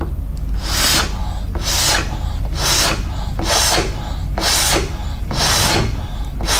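Mouth-to-mouth rescue breaths blown into a child CPR manikin with its nose pinched: seven breathy puffs of air, about one a second, as the initial ventilations of basic life support are given.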